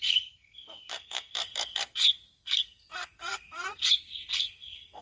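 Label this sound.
myna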